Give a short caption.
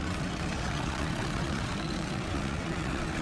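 Several diesel farm tractors driving past one after another at low speed, their engines running steadily.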